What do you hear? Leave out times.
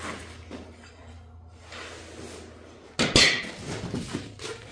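Metal parts of a plasma table kit clattering and clinking as they are handled and set down, with rustling through foam packing.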